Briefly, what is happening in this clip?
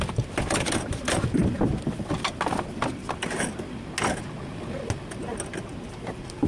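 Irregular knocks and metallic clinks as a 3/4-inch plywood sliding door panel is handled and fitted onto its steel frame and overhead track.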